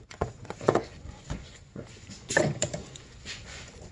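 Irregular light clicks and knocks of gloved hands handling a hose, hose clamp and fittings on a snowmobile engine. The loudest knock comes about two and a half seconds in.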